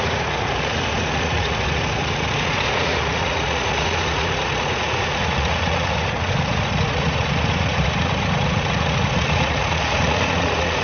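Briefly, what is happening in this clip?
Diesel engine of a Scania R480 hooklift truck running steadily, with a thin high whine over it.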